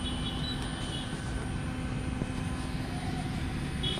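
Steady street noise: a low traffic rumble with a faint steady hum that drops out about three and a half seconds in.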